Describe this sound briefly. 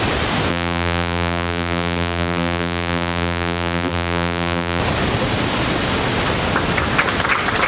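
Loud, steady hiss across the whole range, like static on the audio track.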